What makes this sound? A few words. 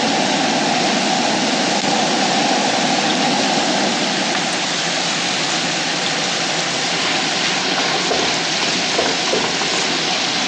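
frying pan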